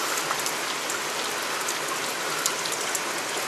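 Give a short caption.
Steady hiss and patter of water in a rocky creek gorge, with faint scattered ticks.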